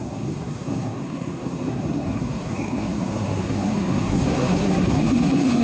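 Old MB100-series metro train approaching along the platform, its low rumble growing steadily louder as it comes nearer.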